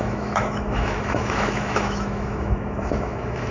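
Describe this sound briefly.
A hand mixing wheat flour and semolina with water into dough in a stainless steel bowl: faint rubbing and squishing with scattered light clicks and ticks against the bowl.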